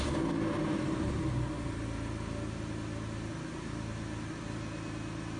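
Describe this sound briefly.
Porsche 911 (996) flat-six cold-started after four months of winter storage.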